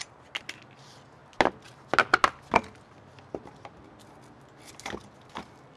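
Vinyl-covered weight plates knocking against each other and the dumbbell bar as they are slid on. The knocks are sharp and irregular, with a loud cluster about one to two and a half seconds in and a couple more near the end.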